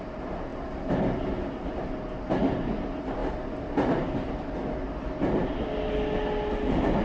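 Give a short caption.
Meitetsu 3500 series electric train running, its GTO-VVVF inverter whining in several tones that slowly fall in pitch as the train slows.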